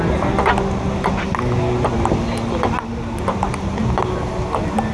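Table tennis ball in a rally, clicking sharply off the paddles and the table about every half second.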